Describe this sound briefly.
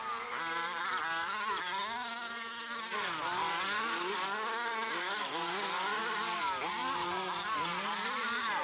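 Two-stroke petrol engine of a 1/5-scale RC off-road truck running hard, its pitch rising and falling over and over as the throttle is opened and closed around the track.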